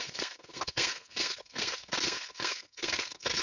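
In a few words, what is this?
paper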